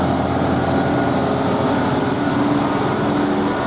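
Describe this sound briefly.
Heavy diesel truck engines on the road. A Hino tractor unit hauling a container trailer runs past with a steady engine drone and fades away.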